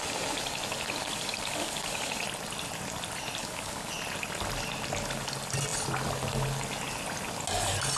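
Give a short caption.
Pepper vadas deep-frying in hot oil, a steady sizzle and crackle.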